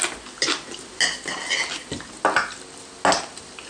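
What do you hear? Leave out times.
Knife and fork clinking and scraping against ceramic plates in irregular sharp clinks.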